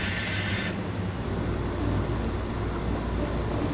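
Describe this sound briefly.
Industrial deep fryer with rotating stirring arms frying snack chips: hot oil sizzling and bubbling over a steady low machine rumble.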